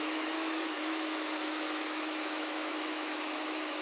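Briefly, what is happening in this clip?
JCB crawler excavator's diesel engine and hydraulics running steadily while it works, a constant drone with a steady hum that holds throughout.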